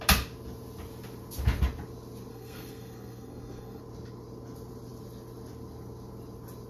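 A blender jar being handled: a sharp clack as it comes off its motor base about half a second in, then a short cluster of knocks around two seconds, with only a faint steady hum after that.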